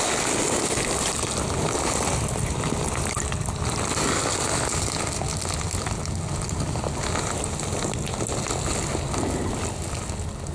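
Gravel and small stones crunching and clicking as they are disturbed, loudest in the first second, with a sharp click about three seconds in and another crunch about four seconds in, then fading to faint scattered clicks.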